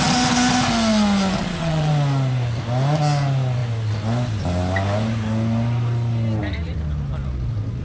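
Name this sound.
car engine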